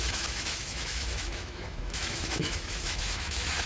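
A cloth wetted with methylated spirits rubbed over the bare oak surface of a bowl, a faint uneven scrubbing hiss. A single soft knock about two and a half seconds in.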